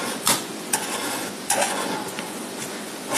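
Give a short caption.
Felt-tip marker drawn across paper in short scratchy strokes, several in a row with pauses between, and a few sharp taps.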